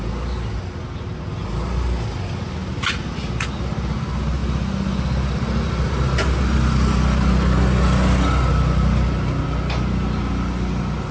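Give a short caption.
Street traffic.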